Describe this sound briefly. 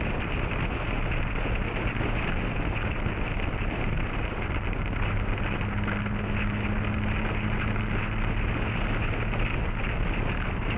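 Wind rushing over the microphone of a camera on a moving motorcycle.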